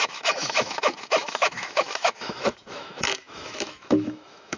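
Hand bow saw cutting through a log in quick back-and-forth strokes, several a second, slowing to a few spaced strokes in the last two seconds. The owner blames the saw itself for cutting poorly.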